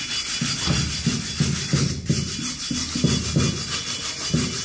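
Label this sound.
scraping tool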